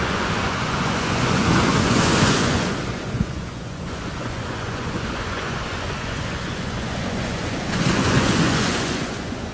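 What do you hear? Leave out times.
Small sea waves breaking and washing up a sandy beach.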